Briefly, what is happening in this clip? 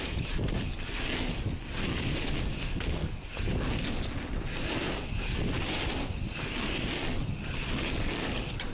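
Full-suspension mountain bike riding a slushy pump track: tyres hissing over wet ground, wind buffeting the action camera's microphone in uneven gusts, and scattered knocks and rattles from the bike over the rollers.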